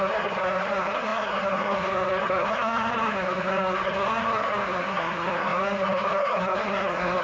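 DJI FPV quadcopter's propellers whining in flight: a steady multi-tone hum whose pitch swings up and down a few times as the throttle changes.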